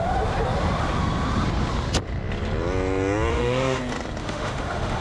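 Dirt bike engine running under a heavy low rumble, with a wavering rev rising and falling for about a second, about two and a half seconds in, and a sharp click just before it.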